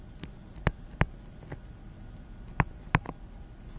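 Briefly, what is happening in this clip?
Stylus tapping and clicking on a tablet screen while handwriting.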